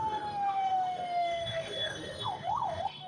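A siren winding down in one long, smoothly falling tone over the chatter of a large crowd. A high buzzing tone sounds alongside it and cuts off about two and a half seconds in.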